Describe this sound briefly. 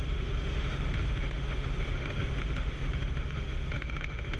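Helicopter in steady forward flight: a loud, unchanging drone of rotor and turbine engine with a deep rumble and a rush of wind over the outside of the airframe.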